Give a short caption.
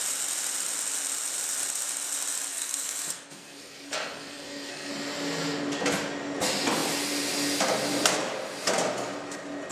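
Mechanized wire-fed arc welding of a steel pallet-rack beam.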